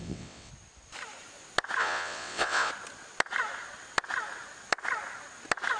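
Six sharp hand claps, about one every 0.8 s starting about two seconds in. Each is answered by a short falling chirp echo off the stepped stairs of a Maya pyramid temple: Tikal's famous "quetzal" echo, which mimics the call of the quetzal bird.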